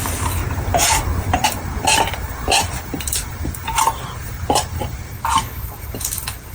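Silicone spatula scraping sweetened condensed milk out of an upturned metal can: a run of short, irregular scrapes and taps against the can.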